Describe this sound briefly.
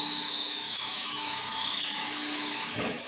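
DeWalt cordless drill grinding a hole into bathroom wall tile.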